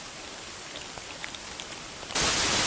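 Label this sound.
branding iron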